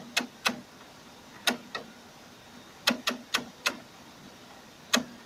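Electromechanical relay clicking as it switches itself on and off in a single-relay oscillator timed by a 3000 µF capacitor. About ten sharp clicks at uneven intervals, some in quick runs of two to four, others a second or more apart.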